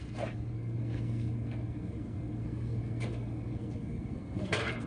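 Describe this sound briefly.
Scattered metal scrapes and clicks as the keys and shaft of a blower assembly are worked by hand at the wheel hub and bearing.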